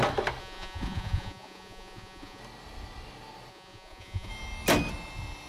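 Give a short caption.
Electric door hardware in a 1950 Chevy pickup door being tried out.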